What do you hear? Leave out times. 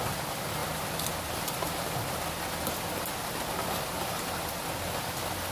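Steady rain falling, with scattered drops tapping on the house.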